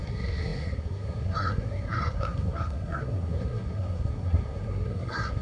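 A bird calling in short notes that rise and fall in pitch: one near the start, a quick run of about five between one and two and a half seconds in, and another near the end, over a steady low rumble.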